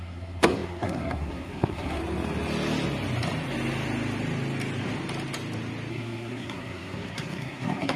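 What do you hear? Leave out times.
HP Ink Tank 319 inkjet printer printing a page: its feed and carriage mechanism runs in whirring bursts with clicks between them, ending in a run of evenly spaced ticks as the page is fed out.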